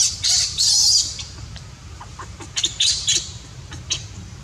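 Baby macaque crying: a run of short, high-pitched squealing cries, several in quick succession in the first second or so and a few more around three seconds in.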